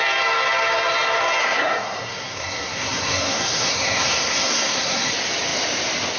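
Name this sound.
train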